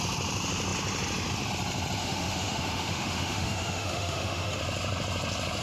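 Engine-driven soybean threshing machine running steadily while dried soybean plants are fed into it: a constant drone with a rapid, even pulse.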